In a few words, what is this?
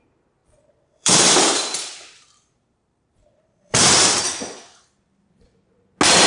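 glass beaker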